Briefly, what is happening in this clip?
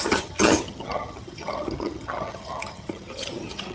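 A person eating spicy noodles close to the microphone: irregular slurps and chewing, with sharp clicks of chopsticks against the bowl.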